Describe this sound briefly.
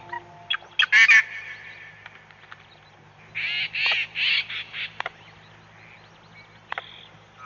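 Birds calling.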